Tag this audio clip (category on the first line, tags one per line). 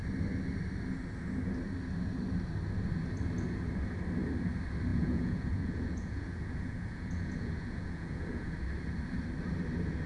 Soundscapes > Nature
modified-soundscape
data-to-sound
sound-installation
nature
alice-holt-forest
field-recording
Dendrophone
raspberry-pi
weather-data
phenological-recording
natural-soundscape
artistic-intervention
soundscape